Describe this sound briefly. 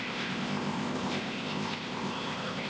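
OF28Ts log rounding machine running: a steady hum from its electric drive motors over the noise of the rotary cutter planing a log.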